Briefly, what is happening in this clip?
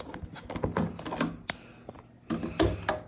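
Handling noise on a phone's microphone: a string of knocks, taps and rubs as the phone is picked up and moved around.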